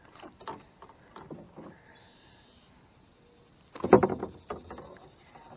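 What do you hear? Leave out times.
Handling knocks and rustles in a small kayak while a freshly caught bass is held up and unhooked.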